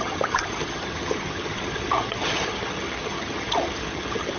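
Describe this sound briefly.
Water splashing and trickling in a shallow stream.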